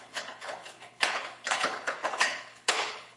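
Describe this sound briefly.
A steel patch plate being fitted into a Triumph TR6 chassis rail by hand: repeated metal-on-metal clanks, taps and scrapes in irregular clusters as it is knocked and worked into place.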